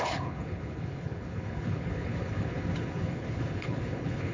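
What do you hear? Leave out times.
Steady low roar of a commercial kitchen's gas wok burners.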